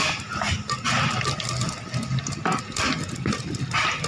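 Cooking utensils clinking and knocking against a pot, with about five sharp knocks scattered through over a light hiss.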